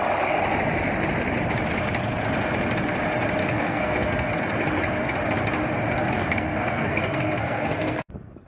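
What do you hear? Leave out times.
Double-headed 15-inch gauge miniature steam train passing close over a small rail bridge: wheels clattering on the rails and the locomotives' exhaust, loud and steady.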